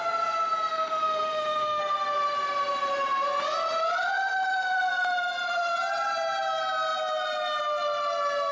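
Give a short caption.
Fire engine's siren wailing loudly.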